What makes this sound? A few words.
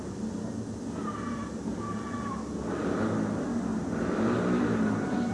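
motorcycle engine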